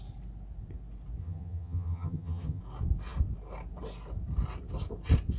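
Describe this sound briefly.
Sheets of drawing paper being handled and rustled.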